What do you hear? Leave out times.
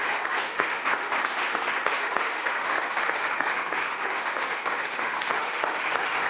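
Audience applauding, many hands clapping steadily.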